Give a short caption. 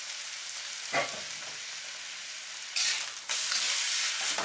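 Shredded boiled bamboo shoots and egg sizzling in hot oil in a wok.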